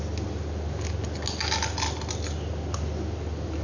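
Eggshell being cracked and pulled apart by hand over a bowl: a few light clicks, then a cluster of sharp little cracks and taps about one and a half seconds in.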